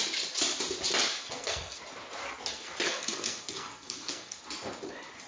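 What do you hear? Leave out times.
Two boxer dogs playing rough over a soccer ball: dog vocal noises mixed with scuffling and knocks on a hardwood floor.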